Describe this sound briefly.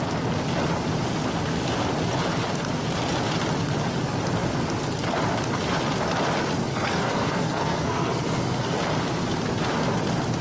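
Heavy rain falling in a thunderstorm, a dense, steady patter of drops.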